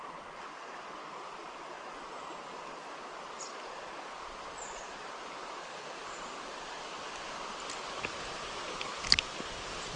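Steady rush of flowing river water, with a few faint high chirps in the middle and a sharp click about nine seconds in.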